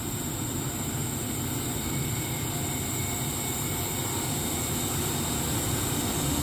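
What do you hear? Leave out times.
Freight train led by an NR class diesel-electric locomotive approaching and growing steadily louder.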